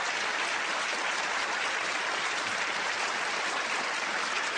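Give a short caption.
Audience applauding steadily.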